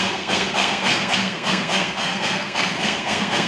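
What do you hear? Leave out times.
Darjeeling Himalayan Railway B-class steam locomotive working its way past at close range: a steady run of rapid, even exhaust chuffs over a constant hiss of steam.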